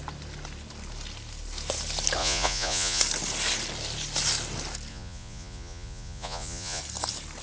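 Dry brush and leaves rustling and crackling in two spells, with a few sharp ticks, over a steady low hum.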